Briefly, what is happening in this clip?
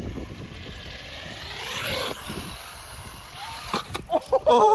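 Traxxas Stampede 4x4 electric RC truck running on concrete: a brushless motor whining up in pitch as it accelerates over tyre noise, a couple of times.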